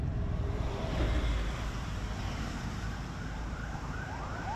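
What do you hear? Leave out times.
Wind and road rumble of a Honda Activa 6G scooter being ridden along a road.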